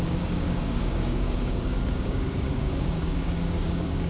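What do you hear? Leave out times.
Interior sound of a Scania N230UD Omnicity double-decker bus under way, its rear-mounted nine-litre five-cylinder diesel engine and drivetrain rumbling. The engine pitch climbs and drops several times as the bus accelerates, changes gear and eases off.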